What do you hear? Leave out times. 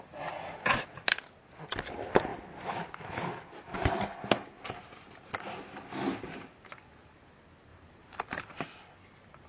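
Paper, plastic and cardboard packaging being handled, rustling and crinkling, with many sharp clicks and taps.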